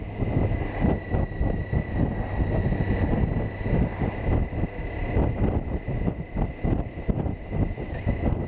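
Wind buffeting the microphone of a motorcycle riding at road speed, over the rumble of engine and road, with a thin steady high whine.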